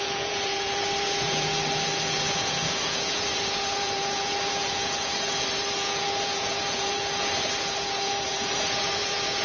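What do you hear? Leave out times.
CNC milling machine cutting a CPU water-cooler top: the spindle runs with a steady whine over a hiss of cutting and coolant spray.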